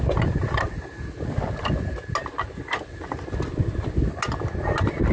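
Sharp metal clinks, about eight, scattered and irregular, as a steel socket wrench and bolts are worked in the planetary hub of a Kato HD512E excavator's track final drive.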